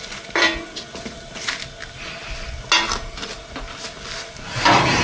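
Metal tongs clicking and tapping against a cast-iron pan as broiled poblano chiles are flipped, over a faint sizzle. A few separate clicks, then a louder, longer noisy stretch near the end.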